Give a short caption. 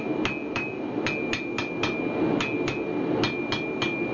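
Hand hammer striking a red-hot cable-damascus steel blade on an anvil, in quick runs of blows that each ring off the anvil.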